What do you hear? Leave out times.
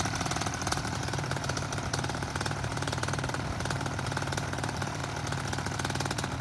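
Paramotor engine running steadily at idle on the ground before launch, with a rapid, even chatter.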